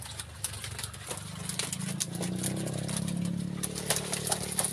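Live pangasius catfish flapping and slapping against each other and the plastic drum as a netful is tipped in, the slapping growing dense and wet from about two-thirds of the way in. An idling engine hums steadily underneath.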